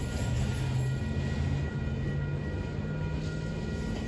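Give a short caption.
Freight train's autorack cars rolling past: a steady rumble and clatter of steel wheels on the rails, with faint steady high-pitched tones over it.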